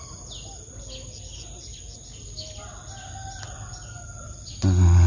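Birds chirping, with a rooster crowing in the distance. About four and a half seconds in, a man makes one short, low vocal sound, like a grunt, while straining to reach the flowers.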